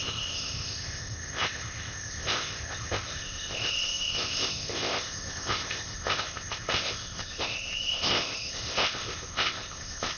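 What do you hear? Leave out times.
Steady high-pitched drone of forest insects.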